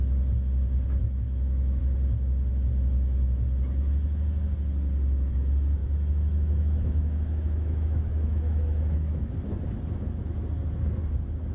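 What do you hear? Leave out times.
A 1966 Chevrolet pickup truck's engine and road noise as the truck drives, heard from its open bed as a loud, steady low hum.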